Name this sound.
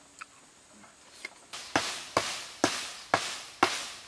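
bamboo chopping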